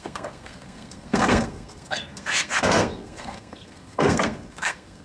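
Metal sand-casting flask and wooden molding board being handled and set down on the molding bench: a series of knocks and scrapes, the loudest about one, two and a half and four seconds in.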